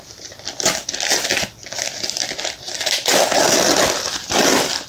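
Newspaper wrapping crinkling and tearing as hands pull it apart, in irregular crackly bursts, the densest and loudest stretch about three to five seconds in.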